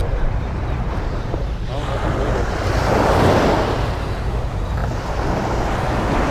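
Small surf breaking and washing up the sand, one wave swelling loudest about three and a half seconds in, with wind rumbling on the microphone.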